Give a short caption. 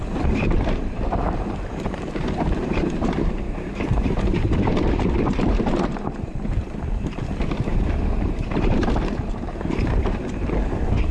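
Knobby tyres of a Radon Deft electric mountain bike rolling over a dirt and leaf-covered trail, with the bike clattering and rattling over bumps throughout. Wind rushes on the microphone as a steady low rumble.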